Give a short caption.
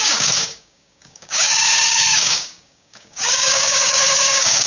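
Handheld power drill driving bolts into a Polaris Sportsman 800 engine in about a dozen short trigger bursts, each a whine that rises and falls as the bolt runs in and seats.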